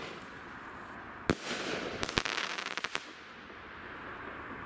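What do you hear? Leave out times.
Weco Sky Shot single-shot firework.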